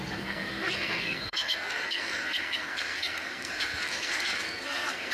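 Nesting waterbird colony in a reedbed: many short bird calls and chirps overlapping, growing busier about one and a half seconds in.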